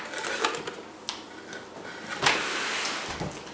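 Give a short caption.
Plastic air-column packing wrap rustling and crinkling as it is handled and a laptop is slid out of it, with the cardboard box shifting. Irregular.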